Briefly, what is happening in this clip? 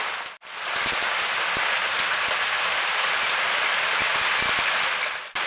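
Pouring rain falling steadily: a dense even hiss with scattered sharp ticks.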